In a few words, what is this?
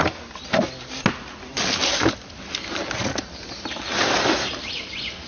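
moss handling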